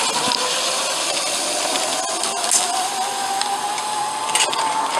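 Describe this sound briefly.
Zip line trolley pulley running down the steel cable: a thin whine that rises slowly in pitch as the rider picks up speed, over a steady hiss. A few sharp clicks come through it.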